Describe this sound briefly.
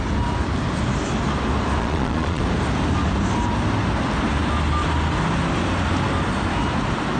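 Road traffic: a steady rumble of cars going by.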